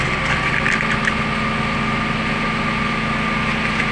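Suzuki Carry Futura engine idling steadily with an even hum, plus a few light clicks about a second in.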